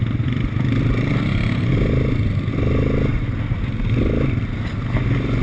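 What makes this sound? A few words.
quad bike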